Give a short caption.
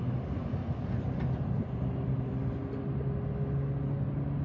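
Traffic on a busy multi-lane city street.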